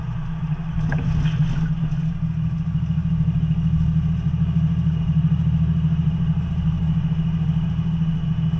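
Semi truck's diesel engine running steadily at road speed, heard inside the cab as a loud low drone. A short, higher-pitched rattle-like noise comes about half a second in.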